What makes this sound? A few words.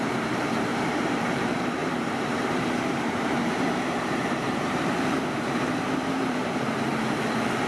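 truck engine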